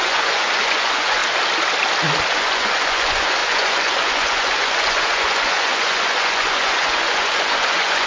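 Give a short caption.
Shallow rocky stream running over and between boulders: a steady rushing, babbling flow of water.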